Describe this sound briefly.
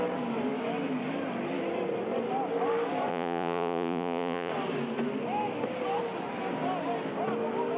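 A pack of winged sprint cars racing on a dirt oval, their V8 engines droning steadily with the pitch rising and falling as they go through the turns. A voice calls out briefly a few times over the engines.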